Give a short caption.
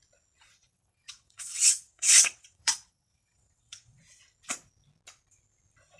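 Eating snail curry by hand: scattered wet lip smacks and clicks.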